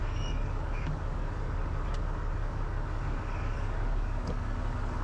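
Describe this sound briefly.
Semi truck's diesel engine running steadily while it powers the hydraulic hoist raising a dump trailer's bed.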